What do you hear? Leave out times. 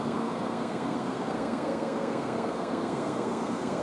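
EF81 electric locomotive drawing a container freight train slowly into the station: a steady hum with a low drone, without clear wheel knocks.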